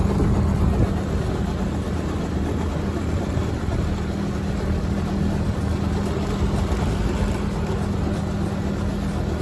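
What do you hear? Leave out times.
Small go-kart engine running steadily under way, its speed governor removed.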